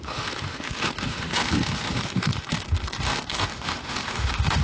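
Plastic instant-noodle packets crinkling and rustling as they are handled and cut open with knives, in many short crackles. There is a louder crackle with a dull thump near the end.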